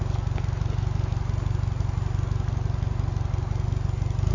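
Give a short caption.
Subaru Impreza WRX STi (GDB E-type) turbocharged 2.0-litre flat-four engine heard at the exhaust tailpipe, idling steadily.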